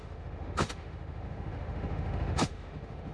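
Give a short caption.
12-bore shotgun fired repeatedly.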